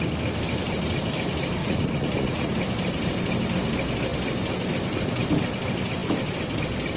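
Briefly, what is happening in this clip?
Intercity coach's diesel engine idling steadily.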